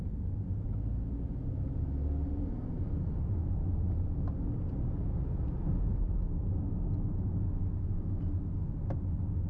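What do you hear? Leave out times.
A car being driven, its engine and tyre noise heard from inside the cabin as a steady low rumble, with a few faint clicks.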